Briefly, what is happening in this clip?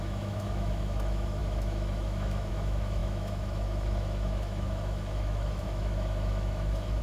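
Gorenje WA65205 front-loading washing machine on its final spin at 800 rpm with a king-size duvet inside: a steady motor and drum hum. Later on the level starts to pulse slightly and unevenly.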